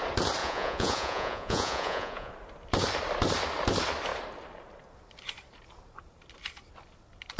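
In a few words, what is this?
shotgun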